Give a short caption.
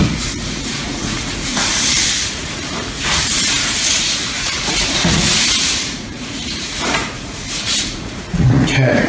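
Long strips of coated pneumatic cloth rustling and sliding over a cutting mat as they are handled, in faint intermittent swishes with a few soft knocks.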